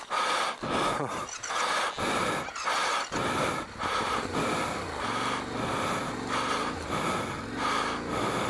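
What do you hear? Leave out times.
Adventure motorcycle's parallel-twin engine running, its revs rising and falling as the rider works the throttle to get the bike unstuck.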